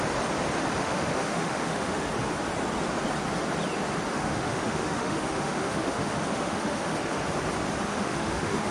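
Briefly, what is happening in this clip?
Mountain stream water rushing steadily over rocks and shallow riffles, an even, unbroken rush.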